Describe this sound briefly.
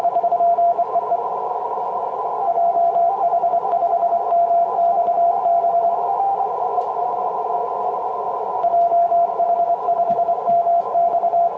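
Morse code (CW) signal from the station 3B9FR heard through the speaker of a Yaesu FT-736 transceiver on the 6 m band: a keyed tone of one steady pitch over narrow-filtered receiver hiss. The signal swells and fades in strength several times.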